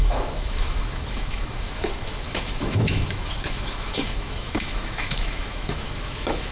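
Footsteps on stone and concrete steps, a sharp step roughly every half second, over a steady high insect drone.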